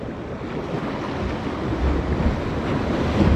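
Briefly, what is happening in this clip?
Ocean surf breaking and washing, with wind buffeting the microphone: a loud, continuous rush that eases off briefly and swells again a few times.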